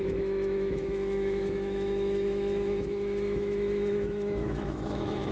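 Turbocharged four-rotor peripheral-port rotary engine of a 1993 Mazda RX-7 running at steady, held revs, a loud, even drone. Its tone changes about four and a half seconds in.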